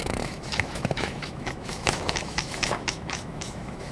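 Sheets of paper rustling and crackling as pages are handled and leafed through, a run of irregular crinkles.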